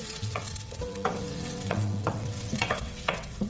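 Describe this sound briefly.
Sliced onions sizzling in hot oil in a stainless steel wok, stirred with a wooden spatula that knocks and scrapes against the pan in irregular sharp clicks.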